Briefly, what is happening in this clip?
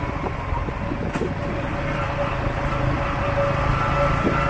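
Motorbike riding in town traffic.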